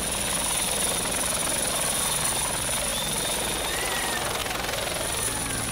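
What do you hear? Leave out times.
Helicopter running close at high power as it lifts off: fast rotor chop over a steady high turbine whine.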